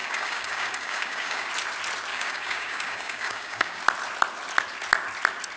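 Audience applause filling the room, with about six sharp, loud hand claps close to the microphone in the last two seconds, at roughly three a second.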